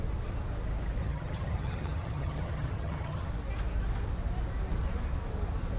Hai'an Rd., Kaohsiung City - A lot of tourists
A lot of tourists, In the small square, High school tours, Hot weather, Birds